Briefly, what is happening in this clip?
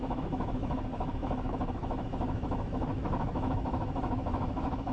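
Narrow-gauge steam locomotive running along the line, heard from a camera mounted on the engine itself: a steady, loud rumble of running gear and wheels on rail with a constant hum.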